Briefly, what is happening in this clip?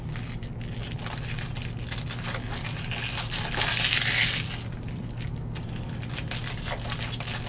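Plastic wrapper of a Topps baseball card pack crinkling as it is handled.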